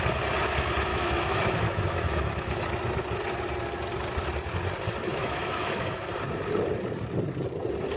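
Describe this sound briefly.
Diesel engine of a backhoe loader running hard under load as the machine climbs out of a flooded pit.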